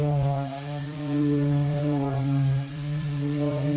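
Electric random-orbit sander running against a fibreglass boat cabin, a steady motor whine with a sanding hiss, its pitch wavering slightly and sagging briefly as the pad is pressed into the surface.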